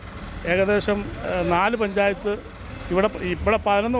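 A man talking, with a low steady rumble of road traffic behind the speech.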